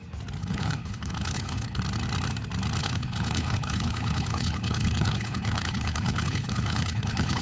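Supercharged engine of a modified pulling tractor idling steadily, with a dense, low, rapid pulsing.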